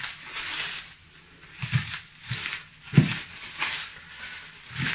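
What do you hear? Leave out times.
Kitchen knife chopping shiitake mushrooms on a newspaper-covered worktop.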